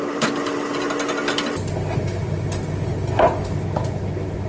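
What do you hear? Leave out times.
Household handling sounds: scattered sharp knocks and clicks of objects being handled and set down over a steady low hum, with the background changing abruptly several times.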